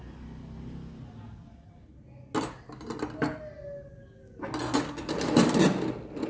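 Stainless steel spoons clinking against each other on a wooden table as they are handled and gathered together. A few light clinks come about two and a half seconds in, then a louder run of clattering near the end as the spoons are pushed into a pile.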